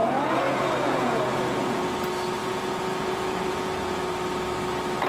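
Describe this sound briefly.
Tarnow engine lathe running under power, a steady mechanical whine with several tones.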